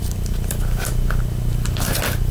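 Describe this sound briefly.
Clear plastic binder sleeve pages full of trading cards crinkling and clicking as they are handled and turned, in irregular short crackles over a low steady hum.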